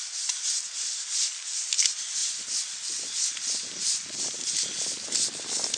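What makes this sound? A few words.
footsteps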